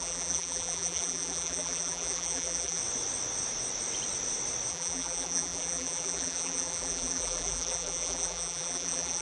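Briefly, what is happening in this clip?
Steady chorus of crickets and other night insects, several high trills layered together at an even level.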